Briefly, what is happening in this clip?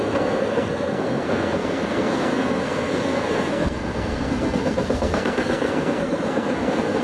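Double-stack intermodal freight train's container well cars rolling steadily past, a continuous rumble and clatter of steel wheels on the rails.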